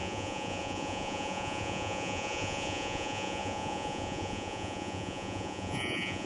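Steady mechanical hum with a few held tones under an even noise, with a short louder burst about six seconds in.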